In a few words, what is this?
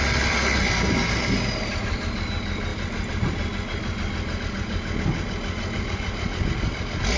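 truck engine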